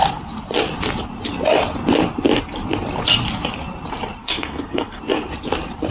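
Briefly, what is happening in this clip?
Close-up eating sounds of a person eating rice and chicken curry with her hands: wet chewing and lip smacks in irregular short clicks.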